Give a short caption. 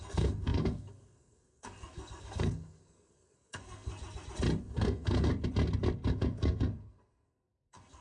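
Cummins inline-six diesel cranking in about nine short bursts that die away between tries.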